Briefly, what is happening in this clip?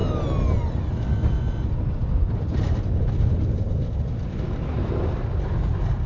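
A plow vehicle runs steadily with a low rumble while its Sno-Power rear plow pushes snow across pavement.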